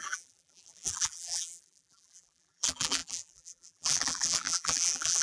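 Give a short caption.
Handling noise close to the microphone of a recording rifle scope.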